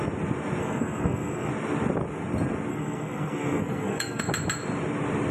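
Steady, loud running noise of a ship's engine-room machinery. About three and a half seconds in, a quick run of four light metal clinks comes as the steel fuel-pump housing is handled on the bench.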